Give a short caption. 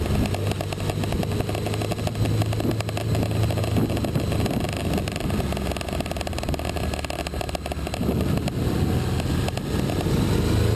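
Motorcycle engine running on the move.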